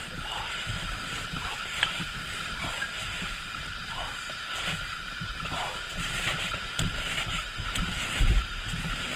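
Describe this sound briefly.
Rustling, rubbing and dull knocks as a Citroen Xsara's steering wheel is turned by hand from side to side, with no engine running.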